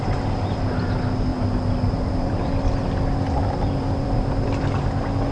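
A boat engine running steadily: a low rumble with an even hum over it and a few faint light ticks.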